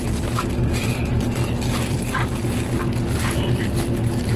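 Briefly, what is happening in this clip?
Clear plastic bag crinkling and rustling as a coiled power cord and adapter are handled and worked out of it, with scattered small crackles, over a steady low hum.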